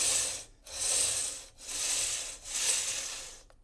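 Edge sander's belt sanding the end of a wooden guitar binding strip square, in four short strokes with brief pauses between, trimming it to a pencil line.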